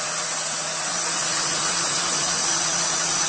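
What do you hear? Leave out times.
1000-watt Tough Master wet & dry cyclonic tub vacuum running at full suction, air rushing through a VAX turbo brush whose air-driven brush roll is spinning. It is a loud, steady rush with a constant hum underneath.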